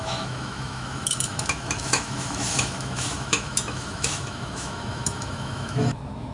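A utensil clinking and tapping against a stainless-steel saucepan in a quick, irregular run of sharp clicks from about one and a half to four and a half seconds in, as a block of instant noodles is loosened in boiling water.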